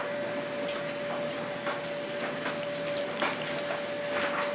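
A toddler biting and chewing corn on the cob: irregular short crunches and smacks, about one a second, over a steady hum.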